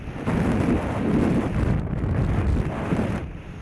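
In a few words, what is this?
wind noise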